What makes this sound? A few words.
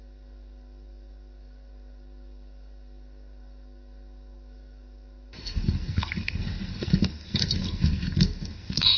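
potatoes in water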